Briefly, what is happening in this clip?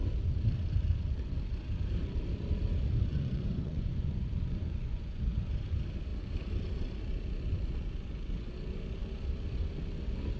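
Aprilia SR 150 scooter's single-cylinder engine running under way on a rough dirt track, its pitch rising and falling as the throttle is opened and eased, over a heavy, continuous low rumble.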